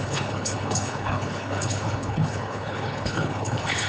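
Tarot cards being handled: faint, scattered clicks and slides as cards are drawn from the deck and one is laid down on the table.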